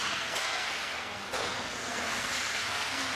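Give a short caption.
Ice skate blades scraping and carving the rink ice in a run of hissing strokes, several starting abruptly, over the open noise of an indoor hockey rink.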